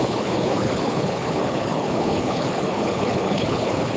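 A fast mountain torrent rushing over rocks: a steady, even roar of white water, with one faint click about three and a half seconds in.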